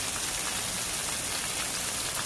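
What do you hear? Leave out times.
Heavy rain pouring down in a steady, loud hiss, with water running off a roof edge.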